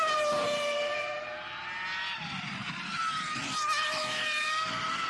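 Williams FW25's BMW 3.0-litre V10 Formula 1 engine at race speed, its high-pitched note falling over the first second, then holding fairly steady and climbing slightly near the end.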